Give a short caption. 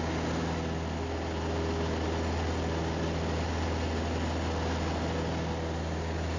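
Light propeller aircraft's engine and propeller droning steadily in cruise, heard from inside the cockpit, with two brief dips in loudness.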